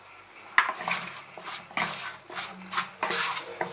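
Wooden spatula stirring and scraping a wet raw mix of small fish, sliced potato and mustard paste in a non-stick kadai that is not yet on the heat: a sharp knock about a second in, then irregular scraping strokes.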